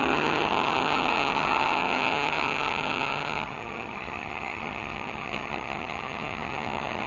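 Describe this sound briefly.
Miniature ride-on passenger trains running along the track with a continuous rattling rumble of wheels on rail.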